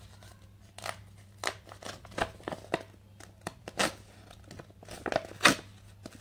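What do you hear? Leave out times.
Paper tearing in short, irregular rips as the perforated side edge strips of a sealed PIN mailer are pulled off by hand.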